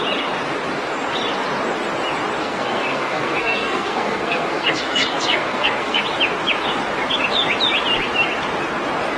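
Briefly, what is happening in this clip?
Yellow-vented bulbuls calling.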